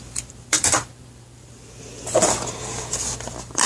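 Kitchen handling noises: two quick sharp clicks about a second in, then a stretch of soft rustling and scraping as a plastic container is handled over the mixing bowl, ending in one loud sharp click, the loudest sound here.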